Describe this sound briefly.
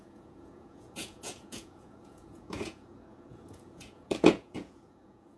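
Poly burlap mesh petals rustling and scraping as they are handled and worked onto a wire wreath board, in short scratchy rustles.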